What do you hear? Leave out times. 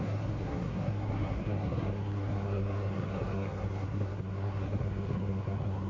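Light aircraft's engine and propeller droning steadily, heard from inside the cabin: a loud, even low hum with overtones.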